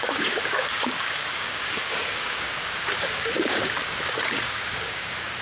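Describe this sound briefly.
A shallow stream running.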